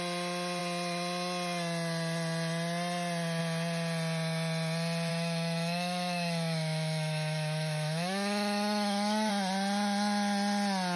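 Stihl MS400 C 67 cc two-stroke chainsaw running at full throttle while cutting through a large log. Its engine note dips slightly, climbs sharply a little past halfway, and settles back down about two seconds later.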